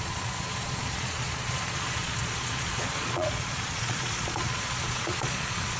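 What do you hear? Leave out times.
Strips of chayote, carrot and wood ear mushroom sizzling steadily in a hot pan as they are stir-fried with a slotted spatula.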